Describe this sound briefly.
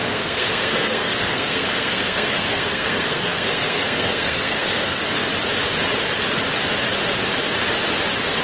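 A waterfall in heavy flow after the return of the rains: a steady, even rush of falling water.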